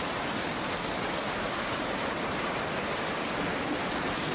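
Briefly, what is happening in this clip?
Tsunami floodwater rushing through a town, a loud steady roar of churning water carrying debris and wrecked houses.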